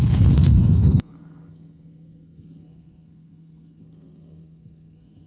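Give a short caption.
Wind and handling noise rumbling on a handheld phone microphone over a steady high insect chirring.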